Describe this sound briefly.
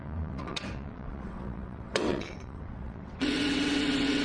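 Clicks and taps of metal hardware being handled and fitted against diamond-plate aluminium, with one sharp knock.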